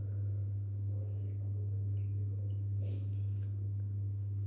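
Steady low hum throughout, with faint voices in the background. About three seconds in comes a short slurp as a woman drinks a glucose-test drink from a bottle.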